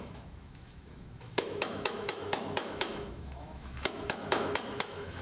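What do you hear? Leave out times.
Hammer blows with a metallic ring, chipping into a concrete wall, most likely a hammer on a chisel: one strike.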